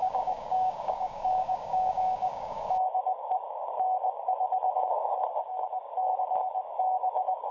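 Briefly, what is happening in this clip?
Morse code (CW) on the 40-metre band heard through a shortwave receiver: a single tone keyed in dots and dashes inside a narrow band of receiver hiss, from a 1-watt transmitter about 250 miles away. The signal is weak but still stands clear above the noise floor.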